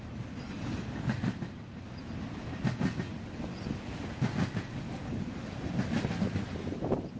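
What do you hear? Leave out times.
Container-carrying well cars of an intermodal freight train rolling past, the wheels clicking over the rail joints in a regular clickety-clack.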